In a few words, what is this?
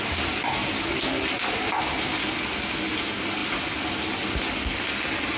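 frying onions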